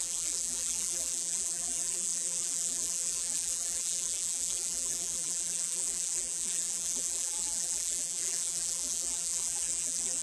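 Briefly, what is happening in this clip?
Compressed-air spray gun hissing steadily as it sprays primer onto a car door panel.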